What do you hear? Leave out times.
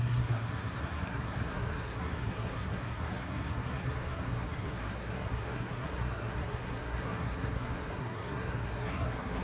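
Steady road traffic at a busy multi-lane intersection: a constant hum of car and truck engines and tyres.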